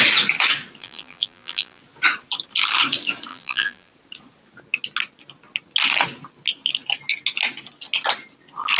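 Small clear plastic bag crinkling and rustling in a child's hands as she tries to open it, in short, irregular, faint crackles.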